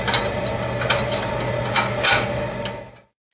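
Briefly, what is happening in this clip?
Hand-tool work on a garden tractor: scattered clicks, clinks and knocks of tools and metal parts, some ratchet-like, over a steady faint high whine.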